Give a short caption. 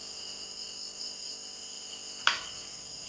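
Steady high-pitched chorus of insects, with a few sharp taps or clicks scattered through it.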